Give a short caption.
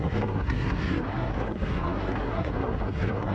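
Wind buffeting the microphone over the steady low drone of a fishing boat's engine running.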